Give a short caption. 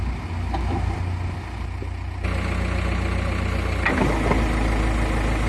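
JCB 3DX backhoe loader's diesel engine running steadily, with a few sharp metallic knocks from the working machine.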